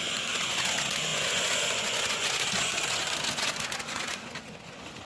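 Ground fountain firework spraying sparks: a steady hiss laced with fine crackling that fades out over the last couple of seconds as it burns down.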